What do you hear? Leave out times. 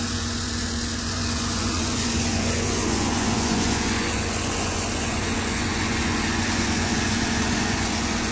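Tractor-driven threshing machine running steadily under load as dry chickpea plants are fed in. The tractor engine's hum mixes with the continuous rushing noise of the thresher's drum, belts and pulleys.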